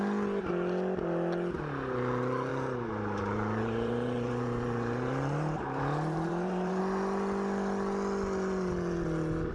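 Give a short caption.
Car engine being driven hard, heard from inside the open cabin.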